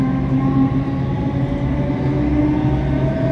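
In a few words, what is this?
electric train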